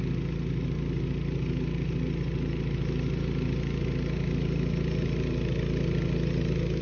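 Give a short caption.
Allis-Chalmers 712H garden tractor's engine running steadily on a test drive after an oil change.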